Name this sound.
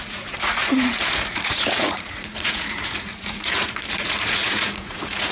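hair rustling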